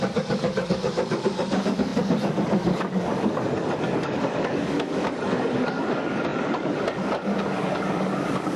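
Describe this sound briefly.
BR Standard Class 4 4-6-0 steam locomotive 75014 passing close by under steam.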